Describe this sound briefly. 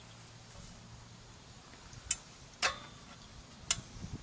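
Galvanized steel dome cap being fitted onto a steel fence-post top.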